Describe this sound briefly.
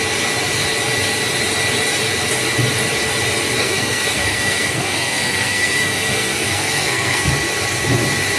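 Steady background hiss and whir with a faint, constant high whine. No distinct kitten sounds stand out above it.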